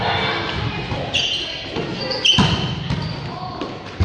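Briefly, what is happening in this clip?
Indoor volleyball play in a gym: several sharp smacks of hands and arms hitting the ball, short high squeaks of sneakers on the wooden floor, and players calling out, all echoing in the hall.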